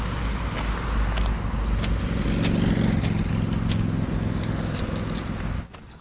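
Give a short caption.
Freight train running: a steady low rumble with a droning note and scattered clacks and knocks.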